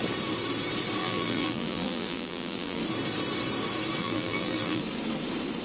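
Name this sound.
sawmill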